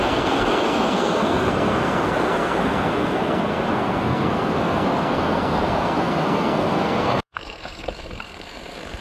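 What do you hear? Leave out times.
Mountain bike ride on a rough trail.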